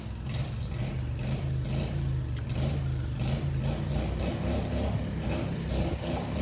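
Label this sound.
engine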